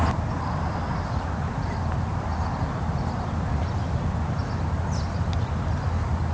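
Steady low rumble of wind buffeting the microphone, with a couple of faint clicks near the start and about five seconds in.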